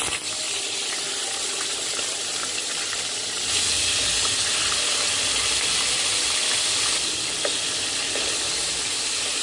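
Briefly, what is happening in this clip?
Marinated chicken pieces sizzling as they fry in shallow hot oil in a nonstick pan.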